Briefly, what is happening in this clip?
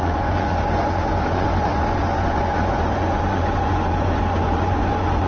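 Wheat thresher running steadily while threshing, a constant low drone with a steady whine above it.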